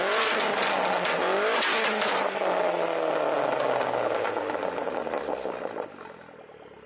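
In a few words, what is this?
car engine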